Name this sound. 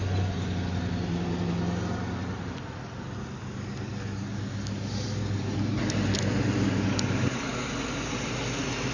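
car engine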